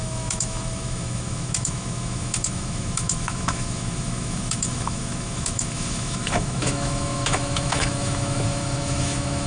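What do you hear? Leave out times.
Typing on a computer keyboard: irregular keystroke clicks, single and in short clusters, over a steady low hum.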